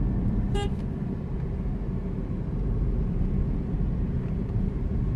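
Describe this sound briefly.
Car engine and road rumble heard from inside the cabin while driving, with three short horn toots.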